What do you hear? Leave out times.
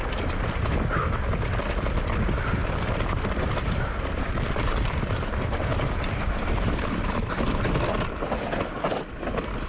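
Continuous wind buffeting on the microphone, with dense rattling and knocking throughout.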